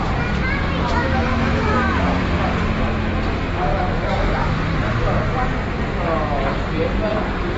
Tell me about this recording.
walking on the Road, Traffic Sound